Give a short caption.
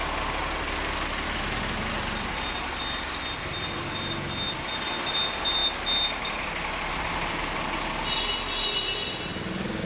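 Busy city-street road traffic: vehicle engines running and passing close by, with a steady low rumble.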